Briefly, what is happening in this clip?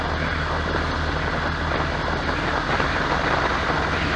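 Onboard sound of a vehicle being driven along the road.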